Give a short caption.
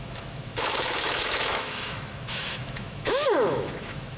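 Air impact wrench driven in short bursts on a seized nut that has not yet broken free.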